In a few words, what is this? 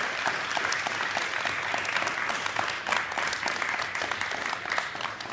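applause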